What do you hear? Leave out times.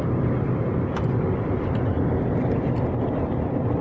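Steady road and engine noise inside a car cabin at highway speed, a constant low rumble.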